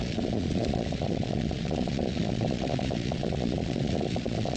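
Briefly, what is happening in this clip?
Low, irregular rumbling of wind buffeting the microphone.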